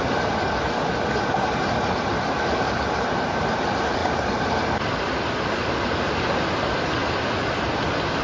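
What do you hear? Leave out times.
River water rushing steadily over rocks and shallow rapids, with a few brief clicks scattered through.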